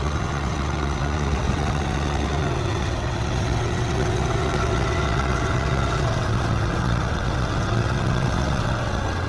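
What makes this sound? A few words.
tractor engine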